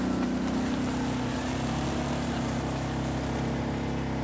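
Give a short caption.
2010 Kawasaki Teryx side-by-side's V-twin engine running steadily while driving, heard from the seat, its pitch shifting slightly with the throttle.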